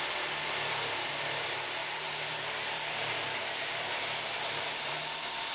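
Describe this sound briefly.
Vertical milling machine running and cutting metal.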